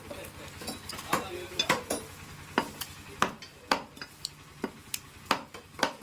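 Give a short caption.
Cleaver chopping mutton.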